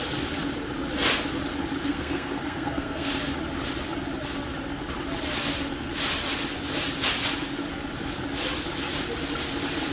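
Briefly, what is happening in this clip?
Curry chicken simmering in a covered pan on medium heat: irregular pops and ticks of bubbling under the glass lid over a steady low hum.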